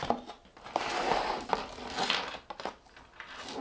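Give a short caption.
Hermès paper envelopes and stiff card handled close to the microphone.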